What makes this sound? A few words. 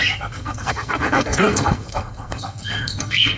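dog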